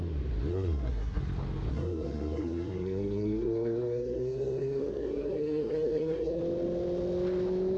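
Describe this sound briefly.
Motorcycle engine under way, its pitch climbing as it accelerates, holding steady.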